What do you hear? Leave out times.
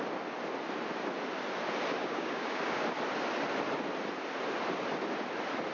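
Heavy storm surf breaking and washing up a beach in a nor'easter: a continuous, loud wash of noise.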